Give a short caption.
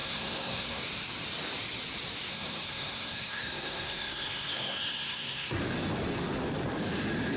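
Turbofan engines of taxiing fighter jets. First an F-15's high turbine whine slowly falls in pitch.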